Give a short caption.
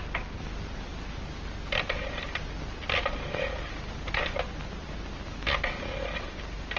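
Rotary-dial telephone being dialled.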